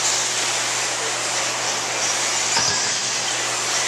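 1/8-scale electric RC buggies running on a dirt track: a steady hiss of motors and tyres with faint high whines rising and falling as they accelerate, over a constant low hum. A light knock about three seconds in.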